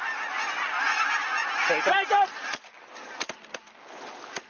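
A huge flock of Canada geese, lessers and honkers, honking in a dense chorus overhead. After a shout about two seconds in, the honking drops away and shotguns fire several times in quick succession.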